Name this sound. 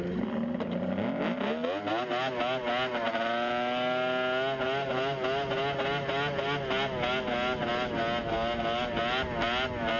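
snowmobile engine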